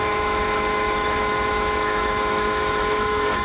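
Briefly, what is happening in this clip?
Small CNC router spindle whining steadily as its bit cuts into a block of white foam, with the high hum of the machine's motors.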